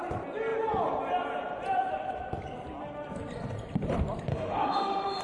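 A handball bouncing on an indoor court floor, with a cluster of sharp hits about three and a half to four seconds in, amid players' shouts in a large hall.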